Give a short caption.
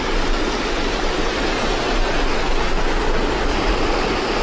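Steady rush of a creek's flowing water.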